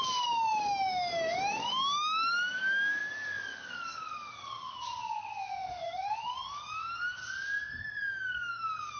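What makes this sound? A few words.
fire engine siren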